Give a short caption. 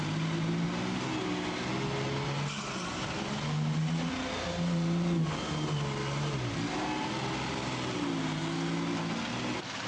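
Mercedes-Benz Unimog engine pulling through deep mud and water.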